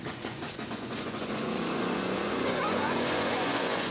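A motor vehicle engine, such as a passing motorcycle, growing steadily louder as it approaches, loudest near the end.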